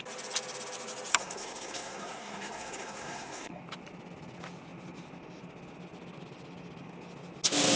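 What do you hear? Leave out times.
Car-detailing work sounds: quieter spray hiss and rubbing in short edited pieces, with a single click.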